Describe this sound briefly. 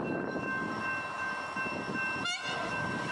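Plasser track-maintenance rail vehicle running along the track, with a rumble of wheels on rail and a steady high multi-note tone sounding throughout.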